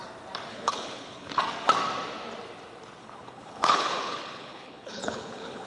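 Badminton rally: sharp racket strikes on the shuttlecock and footwork on the court, a hit every second or so, the loudest near two and four seconds in, echoing in a large sports hall.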